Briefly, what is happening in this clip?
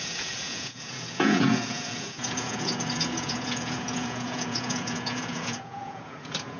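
Metal tongs tapping and scraping on a wok as fried fish is turned, with a few sharp clicks.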